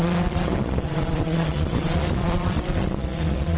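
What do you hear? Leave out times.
Blade 350QX quadcopter's four brushless motors and propellers whining steadily in flight, heard through the camera on the drone itself.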